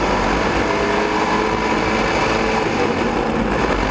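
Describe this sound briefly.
Dirt-track race car engine at racing speed, heard from inside the cockpit, its pitch rising and falling again and again as the driver accelerates and lifts, over a steady rush of noise.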